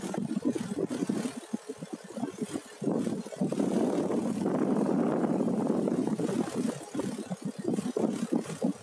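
Motorcycle riding along a road, its engine running under a rushing noise that gets louder about three seconds in.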